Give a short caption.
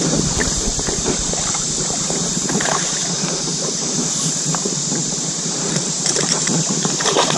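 Creek water sloshing and splashing around a wading angler and a hooked smallmouth bass being reeled in, over a steady high hiss.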